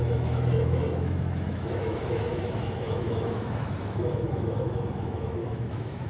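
Street traffic dominated by small motor-scooter engines running close by, a steady low hum with a higher engine note that swells and fades a few times.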